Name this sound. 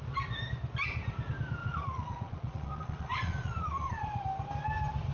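dog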